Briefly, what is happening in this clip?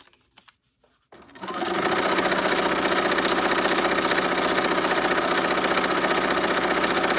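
Bernina electric sewing machine running at speed, sewing a zigzag stitch through strips of paper.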